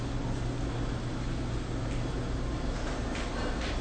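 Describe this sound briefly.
Steady low mechanical hum of room machinery.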